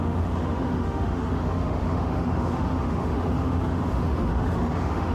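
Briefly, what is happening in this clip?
Steady wind rush and road noise from a Mazda Miata driving with the top down, a low rumble of the car underneath.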